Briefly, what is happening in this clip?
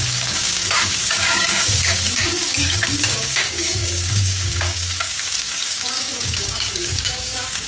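Sliced onions sizzling in hot oil in a wok. The sizzle starts as they go into the pan, and a spatula clacks and scrapes against the pan many times as they are stirred.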